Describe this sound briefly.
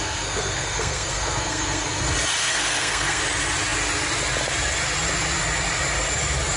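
Steady machine noise in a workshop.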